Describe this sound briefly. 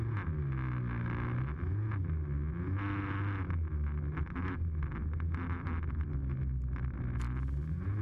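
Snowmobile engine running close to the microphone, its pitch rising and falling again and again as the throttle is opened and eased off. A rushing hiss swells and fades over it.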